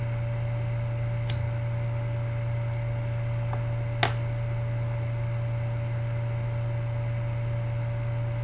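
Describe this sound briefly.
Steady electrical hum with a low drone and a constant higher tone above it, unchanging throughout.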